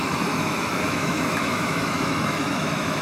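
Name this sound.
gas torch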